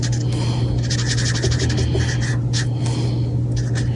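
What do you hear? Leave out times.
Felt-tip Mr. Sketch marker scratching across paper in quick, irregular back-and-forth strokes as an area is coloured in, over a steady low hum.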